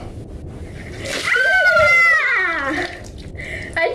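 A bucket of water dumped over a girl's head, splashing about a second in, and she lets out a loud, high-pitched cry that lasts about a second and a half and falls away.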